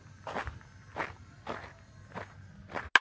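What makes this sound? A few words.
footsteps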